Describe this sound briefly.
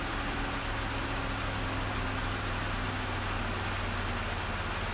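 An engine running steadily under a constant rushing noise.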